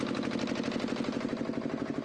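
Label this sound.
engine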